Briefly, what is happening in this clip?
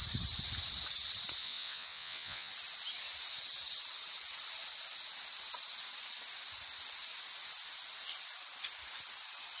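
Steady high-pitched drone of cicadas over a constant hiss of falling water.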